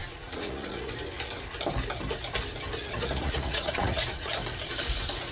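Pancake mix and water being stirred by hand in a mixing bowl, a utensil scraping round the bowl in quick, uneven strokes.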